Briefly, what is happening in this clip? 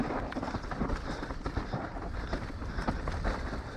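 Orbea Rallon enduro mountain bike descending a rough dirt and rock trail: tyres rolling over loose ground and the bike clattering over bumps, with wind noise on the helmet camera's microphone.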